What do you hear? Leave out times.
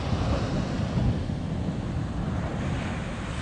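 Ocean surf on a sandy beach.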